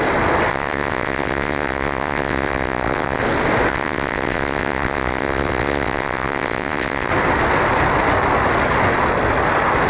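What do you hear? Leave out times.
Steady rush of air over a Bixler II Sport foam RC glider and its onboard camera's microphone, gliding with the electric motor off while it circles in a thermal.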